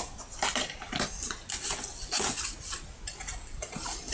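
A long cardboard box being handled and its end torn open by hand: irregular clicks, taps and scrapes, the loudest a sharp knock about two and a half seconds in.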